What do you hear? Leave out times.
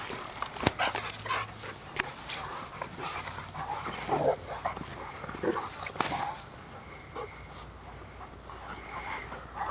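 Several dogs play-fighting: barks and play noises.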